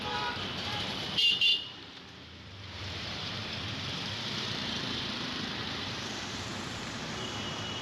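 Road traffic running steadily, with two short, loud, high horn toots about a second in and a fainter horn near the end.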